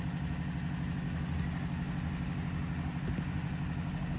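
An engine idling steadily with a fast, even low throb. A single sharp knock comes near the end.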